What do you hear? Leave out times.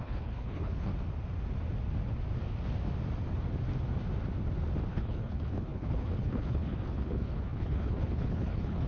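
Wind buffeting the microphone of a camera on a moving car, over a steady low rumble of the car and its tyres on the road.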